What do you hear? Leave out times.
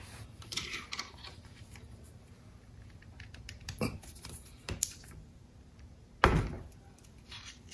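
Scattered metal clicks, knocks and scrapes of hand work on a motorcycle gearbox as its filler plug is unscrewed and taken out.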